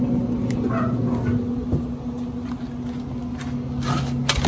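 A steady low hum, with a cluster of short clicks and rustles about four seconds in as a metal sheet pan holding a brisket wrapped in butcher paper is handled.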